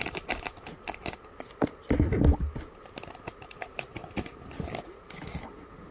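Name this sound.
foil wrapper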